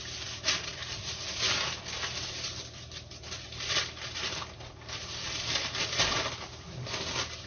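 Parchment paper crinkling in repeated short bursts as it is handled.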